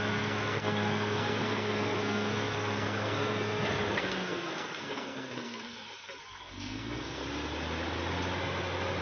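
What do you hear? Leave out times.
Caterpillar D6R XL bulldozer's diesel engine running steadily as the dozer pushes earth.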